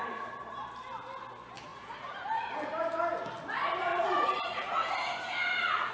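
Several people's voices talking and calling out, overlapping and unclear, louder in the second half.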